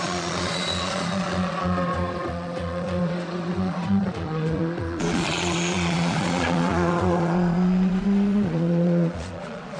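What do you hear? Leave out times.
Rally car engine running hard at high revs.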